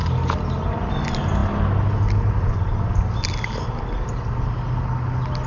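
Small birds chirping in short, repeated high calls over a steady low hum, with a few faint clicks.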